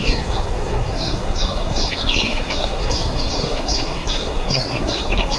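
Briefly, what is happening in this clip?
Small songbirds chirping and twittering.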